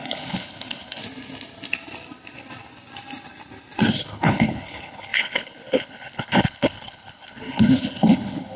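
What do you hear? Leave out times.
Thin blocks of gym chalk crushed and crumbled by plastic-gloved hands: irregular bursts of crisp, powdery crunching and crackling with short pauses between.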